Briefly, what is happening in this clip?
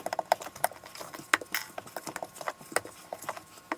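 A rubber grout float working grout into the joints of glass subway tiles.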